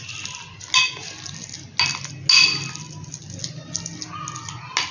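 Metal spoon clinking against a glass mixing bowl while stirring a thick chicken-and-mayonnaise mixture: four sharp, ringing clinks, the loudest about two and a half seconds in.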